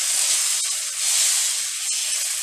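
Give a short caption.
A few short clicks and scrapes of a metal spatula on a tawa.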